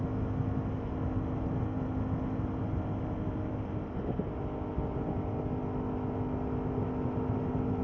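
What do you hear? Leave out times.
Ducati Paul Smart 1000 LE's air-cooled L-twin engine running at a steady high road speed, heard from on board with wind and road rush. Its pitch holds steady.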